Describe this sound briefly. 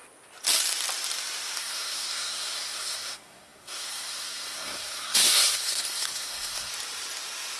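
Garden hose spray nozzle on its mist setting hissing as it sprays a fine mist over dry-poured concrete to wet the top layer.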